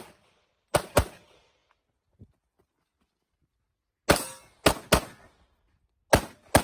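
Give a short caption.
Handgun shots fired rapidly in quick pairs, about ten shots in all.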